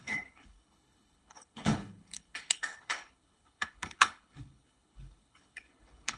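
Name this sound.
marker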